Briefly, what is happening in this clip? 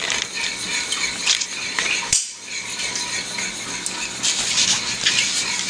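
A spoon stirring a wet mix of eggs, ketchup and tomato sauce in a ceramic baking dish, scraping steadily around the dish with a few sharp clicks where it knocks against the side.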